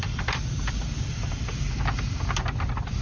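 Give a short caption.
A large rolled paper map crinkling and crackling as it is unrolled by hand.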